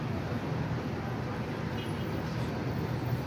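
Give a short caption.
Steady road traffic noise with vehicle engines running close by, a low engine hum rising and falling, over faint voices of people in the street.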